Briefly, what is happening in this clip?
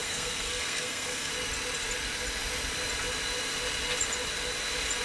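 Homemade electric rail vehicle rolling along steel rails: a steady rumble of its small wheels on the track under a faint electric-motor whine.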